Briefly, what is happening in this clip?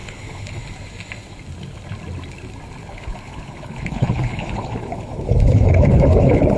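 Scuba breathing heard underwater.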